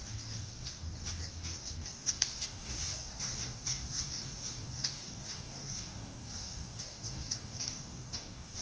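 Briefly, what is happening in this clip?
Soft, irregular crackling and rustling.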